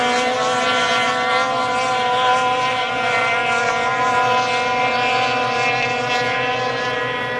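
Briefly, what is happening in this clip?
Racing outboard motors on small hydroplanes running flat out, a steady high engine note.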